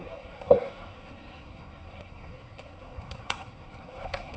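Hot-knife foam cutter slicing through the expanded polystyrene foam of an ICF block: quiet, with one sharp click just under a second in and a few faint ticks and crackles after it.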